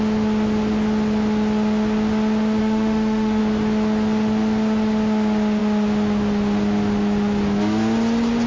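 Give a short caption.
Sport motorcycle engine held at steady high revs.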